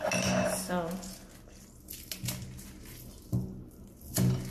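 Metal garlic press squeezing garlic cloves, with soft squishing and crunching, and a few spoken sounds in between.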